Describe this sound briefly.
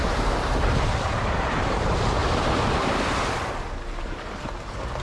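Jeep's front tyre splashing through a muddy puddle, water spraying against the body, heard through a camera mounted on the outside with wind on its microphone.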